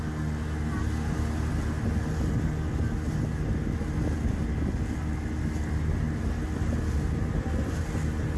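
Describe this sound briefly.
Speedboat engine running steadily at speed, with the rush of water along the hull.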